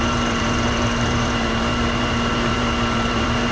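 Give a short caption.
A steady hum holding a few fixed pitches, unchanging throughout, with no thunder heard.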